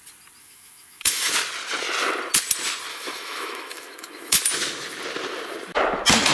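A run of shotgun shots at ducks, starting about one and a half seconds in: four sharp reports a second or two apart, each trailing off into a brief echo, with the last one the loudest.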